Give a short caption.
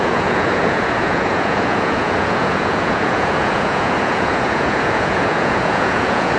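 Rushing mountain stream.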